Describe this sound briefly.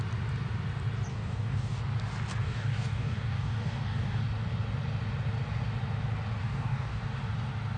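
Two Claas Lexion combine harvesters running while cutting grain, a steady, loud, low drone of engines and threshing.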